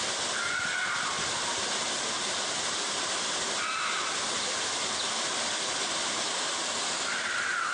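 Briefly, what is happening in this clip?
Street fountain's water jets splashing back into the basin, a steady rushing hiss.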